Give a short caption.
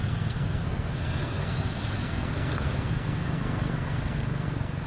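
A steady low outdoor rumble.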